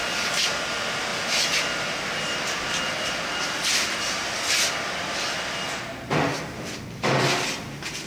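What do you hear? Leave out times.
Steady indoor background hiss with a faint high whine, broken by scattered short knocks and clicks.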